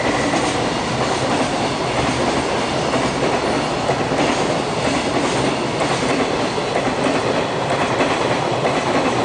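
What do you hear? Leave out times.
Freight container train behind an EF210 electric locomotive passing: a continuous rumble of wheels with rapid clatter as the container wagons cross the rail joints.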